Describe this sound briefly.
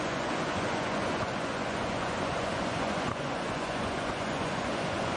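Shallow stream running over rocks and stones: a steady, even rush of flowing water.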